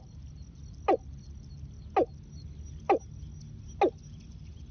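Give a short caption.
Watercock calling.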